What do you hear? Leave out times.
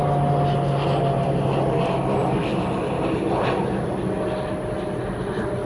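Airplane flying over, a steady engine drone that slowly falls in pitch as it passes.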